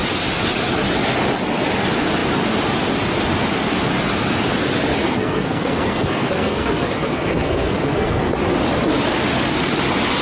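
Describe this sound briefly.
2011 tsunami water surging and churning through a harbor and over a seawall: a loud, steady rush of water.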